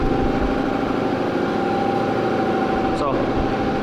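Steady mechanical hum with a held tone: a shop air compressor and a space heater running together.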